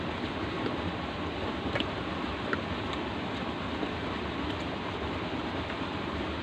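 A steady, even hiss, with a few faint clicks.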